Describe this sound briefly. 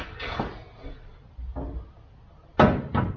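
Fuel tank of a 1952 MG TD being handled and set down onto the rear of the chassis: a handful of separate clunks and scrapes.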